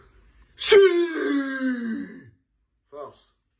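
A man's long, drawn-out vocal cry that starts sharply about half a second in and slides slowly down in pitch for about a second and a half, then a short vocal sound near the end.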